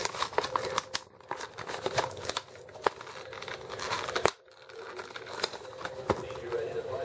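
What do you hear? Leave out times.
A carded plastic blister pack for an action figure being crinkled and torn open by hand.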